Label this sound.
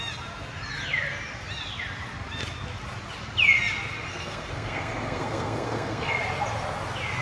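monkey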